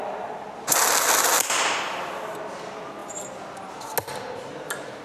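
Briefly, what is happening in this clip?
Oxy-acetylene welding torch flame hissing as oxygen is let in to mix with the acetylene.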